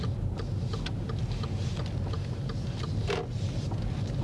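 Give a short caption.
Inside a moving car: a steady low rumble of engine and road noise, with a scatter of short light clicks or ticks through the first part.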